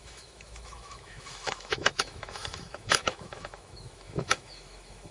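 Outdoor ambience: a steady low rumble with a few sharp clicks and knocks, the loudest about halfway through.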